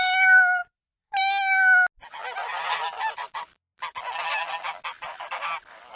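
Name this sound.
kitten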